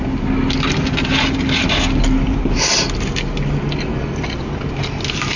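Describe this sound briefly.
Close-up eating sounds: people biting and chewing crispy fried chicken wings and noodles, with scattered crunches and mouth clicks.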